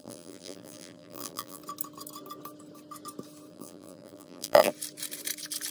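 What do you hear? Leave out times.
A spatula pressing a granola mixture into a glass baking dish: repeated scraping, tapping and clinking against the glass.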